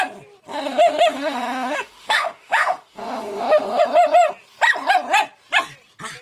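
Dog barking repeatedly in short sharp barks, with two longer wavering, warbling sounds in between, one about half a second in and one around two and a half to three and a half seconds in.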